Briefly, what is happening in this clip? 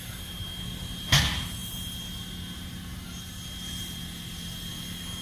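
Strasburg Rail Road No. 89, a 2-6-0 steam locomotive, standing while it takes on water.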